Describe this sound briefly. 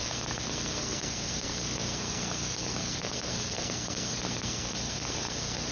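Steady hiss from a silent videotape recording, with a faint low hum and scattered small clicks and crackles.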